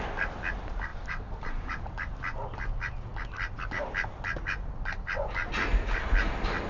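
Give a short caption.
Ducks quacking in long runs of short, rapid calls, with a couple of sharp knocks in between.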